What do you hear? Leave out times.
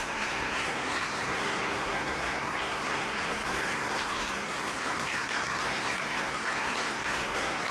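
Concert audience applauding, a dense, steady clapping that starts suddenly and holds at an even level.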